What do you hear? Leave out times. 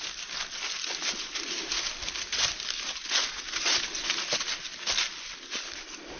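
Hiker's footsteps crunching on a dirt forest trail, a continuous run of uneven steps on an uphill climb.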